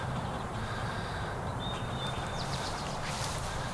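Outdoor ambience with a steady low rumble, and faint short bird calls about two seconds in and again a little past three seconds.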